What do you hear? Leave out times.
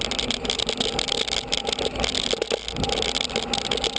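Steady rush of wind and tyre noise from a mountain bike riding a rough dirt track, with rattling from the bike and camera mount over the bumps, as picked up by an action camera riding along.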